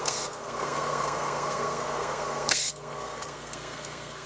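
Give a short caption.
Pneumatic coil roofing nailer driving nails into cedar shingles.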